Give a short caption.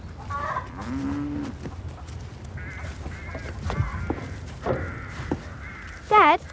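Cattle mooing.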